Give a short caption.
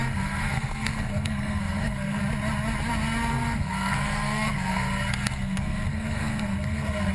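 Racing kart engine running continuously, with repeated rising rev sweeps.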